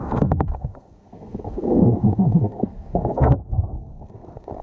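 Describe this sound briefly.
Water sloshing and rushing against an action camera's waterproof housing during a freedive.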